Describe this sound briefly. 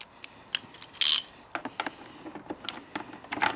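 A wrench working the high-speed compression adjuster bolt on a WP XACT rear shock, screwing it in toward its stop. It gives scattered, irregular metal clicks.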